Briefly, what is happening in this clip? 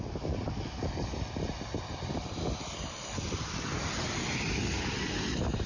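City transit bus driving past.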